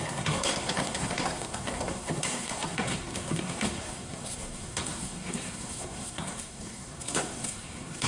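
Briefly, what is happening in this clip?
Hand tools and head bolts clinking and clicking on the cylinder head of a 2001 Yamaha WR250F engine as the head is bolted down.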